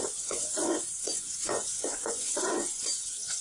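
Sliced onions and green chillies sizzling in hot oil in a kadai, with a steady hiss, while a spatula scrapes and stirs them in quick, irregular strokes about two to three a second. The onions are being fried toward golden brown.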